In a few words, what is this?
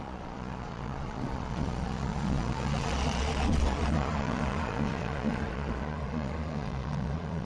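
vehicle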